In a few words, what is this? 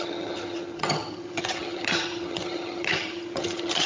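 card pack wrapper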